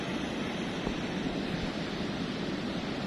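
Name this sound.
surf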